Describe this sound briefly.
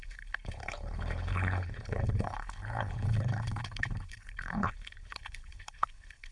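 Water gurgling and sloshing heard through a camera held under the surface, muffled.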